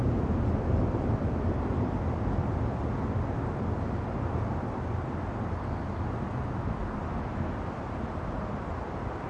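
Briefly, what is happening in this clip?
Aerial firework shells bursting about 2.5 km away.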